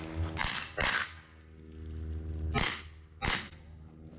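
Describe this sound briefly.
Rifle shots from a semi-automatic AR-style carbine fired at steel targets: about eight single shots at irregular spacing, including two quick pairs.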